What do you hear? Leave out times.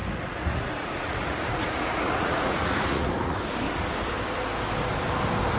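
Road traffic passing by.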